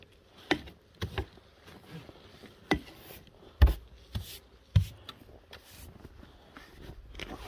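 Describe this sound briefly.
Snow brush sweeping and scraping snow off a car's windscreen and bodywork in uneven strokes, with scattered sharp knocks and clicks.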